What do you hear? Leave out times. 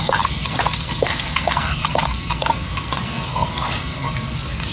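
A kelpie lapping carrot juice from a small glass bowl.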